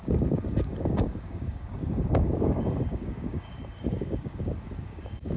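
Wind buffeting the microphone in uneven, rumbling gusts, with a couple of sharp clicks.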